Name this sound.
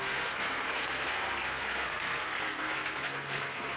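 applause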